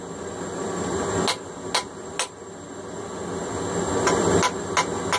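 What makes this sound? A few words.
hammer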